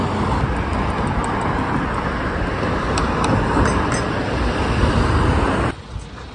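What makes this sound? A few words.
traffic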